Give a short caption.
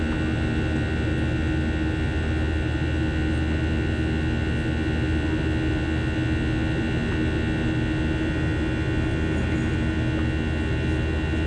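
Boeing 737-800's CFM56-7B jet engines heard from inside the cabin: a steady, loud drone with several steady whining tones above it.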